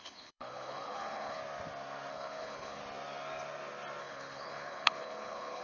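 An engine running steadily with an even drone, starting abruptly just under half a second in. A single sharp click sounds about four and a half seconds in.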